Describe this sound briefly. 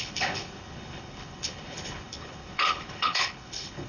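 Scattered clicks and light knocks of kitchen utensils against a foil-lined metal baking pan while ribs are seasoned and brushed.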